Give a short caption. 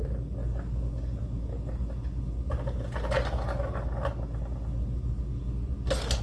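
Plastic balls rolling and rattling around the tracks of a tiered cat ball-track toy as a kitten bats at them, with a few sharp plastic clacks.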